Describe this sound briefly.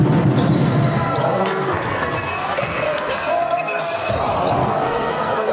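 Basketball game in a sports hall: the ball bouncing on the court floor, with a few sharp thumps, over a steady mix of players' and spectators' voices.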